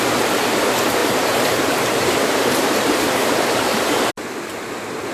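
Steady rush of flowing river water. It cuts off abruptly about four seconds in and comes back a little quieter.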